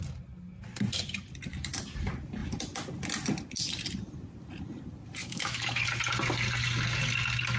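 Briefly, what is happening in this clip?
Shrimp frying in hot oil in a nonstick frying pan, sizzling steadily.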